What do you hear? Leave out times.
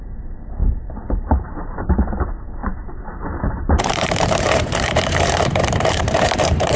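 Handling noise of a clear plastic bottle cup held and scraped against tree bark over a trapped cicada: irregular scraping and crackling clicks. The sound is muffled.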